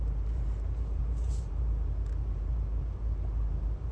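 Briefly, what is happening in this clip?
Steady low rumble of the Pontiac G8's Magnacharger-supercharged V8 idling, heard from inside the cabin, with a few brief faint high ticks.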